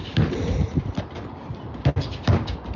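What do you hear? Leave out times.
Football kicked against a wall and rebounding, giving short sharp thuds.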